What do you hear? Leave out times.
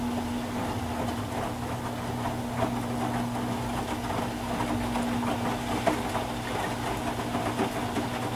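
Electrolux LFE10 front-load washing machine running its wash cycle: the inverter motor turns the drum with a steady low hum, with a few light clicks over it.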